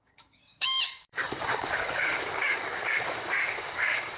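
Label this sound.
macaw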